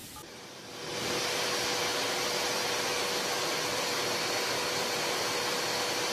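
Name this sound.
motor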